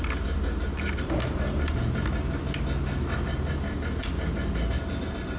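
Small, sharp plastic-and-metal clicks from tweezers working a plate-mount stabilizer housing into a Noir N1v2 mechanical keyboard's plate, a few scattered ones with the sharpest about three and a half seconds in, over a faint low hum.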